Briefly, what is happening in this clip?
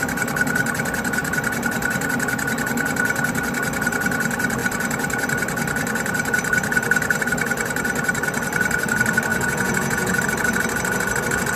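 Colchester Student lathe running under power, its four-jaw chuck spinning a metal plate while a cutting tool faces off the surface, giving a steady whine with the noise of the cut.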